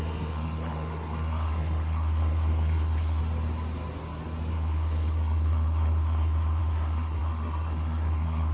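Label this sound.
ambient rumble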